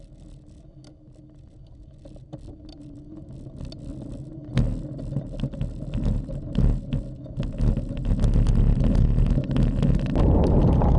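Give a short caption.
Electric mountain bike riding over a rough dirt and gravel track.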